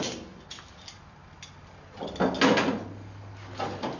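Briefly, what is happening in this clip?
Sheet-metal floor patch panel scraping and clunking against the truck's floor as it is slid in under the old floor and worked back out, in about five separate scrapes.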